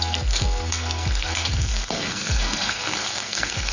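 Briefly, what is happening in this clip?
Sliced ginger sizzling in hot oil in a steel wok.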